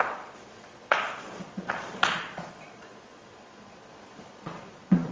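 A run of sharp taps and knocks from a pen or marker striking a writing surface, about seven in all, each fading quickly, with a pause in the middle.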